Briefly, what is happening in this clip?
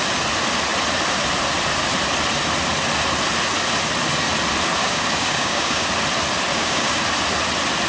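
Small mountain waterfall pouring down a rocky chute into a plunge pool, a steady, unbroken rush of falling water.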